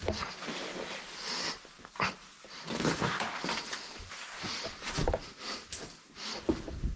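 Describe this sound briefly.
A person crawling through a tight rock passage: clothing and gear scraping and knocking against the rock at irregular moments, with heavy breathing between.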